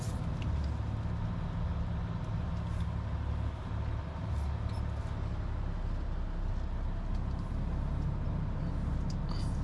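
Diesel engine of a lorry tractor unit running at low revs while it reverses slowly with a semi-trailer, heard inside the cab as a steady low rumble with a few faint clicks.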